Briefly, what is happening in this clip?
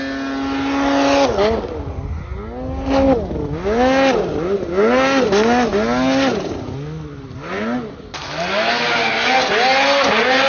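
Snowmobile engine revving hard in quick repeated blips.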